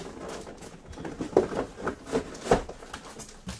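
Several soft knocks and taps of cards and boxes being handled and set down on a tabletop, followed near the end by the crinkle of a foil card-pack wrapper being picked up.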